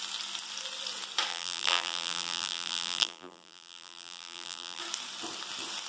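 Chopped onion and green chillies sizzling in hot oil in an aluminium kadai, with cumin seeds just added. A few short knocks come about one to three seconds in, and the sizzle dips briefly and then returns.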